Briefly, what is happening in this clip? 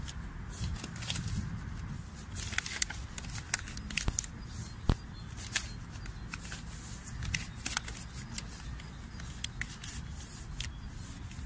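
A sheet of paper being folded and creased by hand: scattered crinkles and short sharp snaps of the paper, over a steady low rumble.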